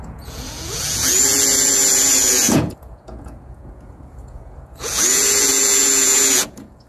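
Cordless drill running in two bursts of about one and a half seconds each, spinning up to a steady whine and stopping abruptly, as its bit works through a steel corner bracket into a treated 2x4.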